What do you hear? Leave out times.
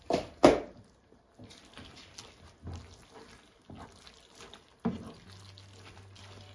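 A spatula stirring and tossing linguine in a thick cream sauce in a pan: wet, sloppy stirring with scattered knocks of the spatula against the pan.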